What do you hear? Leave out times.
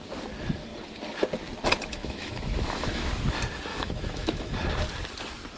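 Wind buffeting the microphone over the rumble of a Specialized Pitch mountain bike's tyres rolling along a rocky dirt trail.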